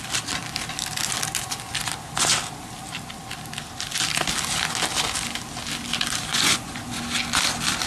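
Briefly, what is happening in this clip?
Woven straw hat crackling and rustling in irregular short bursts as a cat claws, bites and kicks at it.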